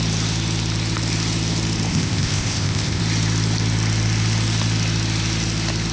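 A steady low mechanical hum with a constant pitch, like an engine or motor running at an even speed.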